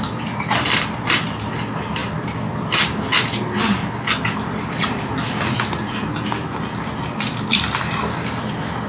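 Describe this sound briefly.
Close-up eating sounds: a person chewing and smacking on mouthfuls of rice and fried chicken eaten by hand, with many short, irregular wet clicks.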